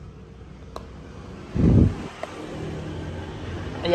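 A short, loud low thump just before two seconds in, then a motorbike engine running at a low, steady speed.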